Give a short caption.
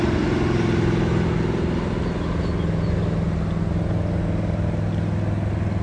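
NBE V100 diesel-hydraulic locomotive running light, its diesel engine droning steadily.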